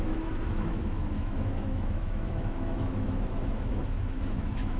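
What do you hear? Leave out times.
Car engine running at track pace under heavy wind and road noise, its note falling and rising with throttle and gear changes.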